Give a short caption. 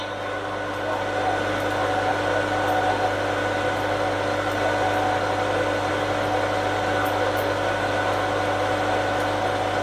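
Metal lathe running steadily with a low motor hum and several steady tones, turning a steel shaft while a light 0.1 mm finishing cut is taken.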